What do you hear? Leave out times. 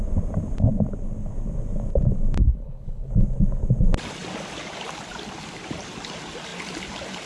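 Muffled, irregular thumps and sloshing of a hand and camera moving in creek water, heard with the microphone underwater.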